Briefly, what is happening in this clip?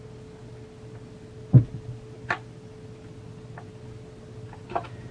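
Scattered light clicks and knocks of small metal engine parts, a chainsaw piston and wrist pin, being fitted by hand onto the connecting rod in the crankcase.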